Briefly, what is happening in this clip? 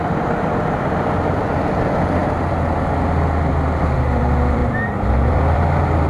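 Bulldozer's diesel engine running with a steady low drone.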